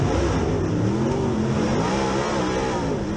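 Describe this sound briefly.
Dirt super late model race car's V8 engine heard from inside the cockpit at racing speed, its pitch rising and falling again and again as the driver goes off and back on the throttle through the turns.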